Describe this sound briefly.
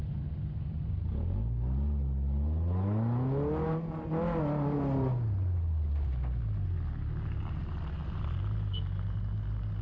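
Off-road 4x4's engine under way on a dirt track.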